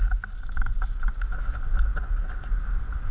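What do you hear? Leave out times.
Mountain bike descending a rocky dirt singletrack at speed: wind rumbling and buffeting on the helmet-mounted camera's microphone, with rattles and knocks from the bike over rough ground and a steady high buzz.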